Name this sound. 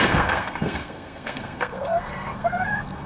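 chicken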